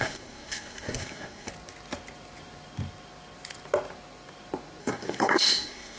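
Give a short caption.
Three short bursts of crinkly rustling and several sharp knocks on a tabletop covered with shiny plastic sheeting.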